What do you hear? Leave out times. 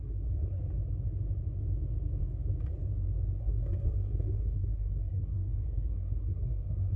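Route bus running along the road, heard from inside the cabin: a steady low engine and road rumble, with a few faint clicks or rattles now and then.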